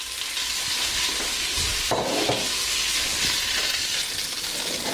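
Onions and carrots sizzling steadily in olive oil in a stainless steel pot, stirred with a wooden spoon.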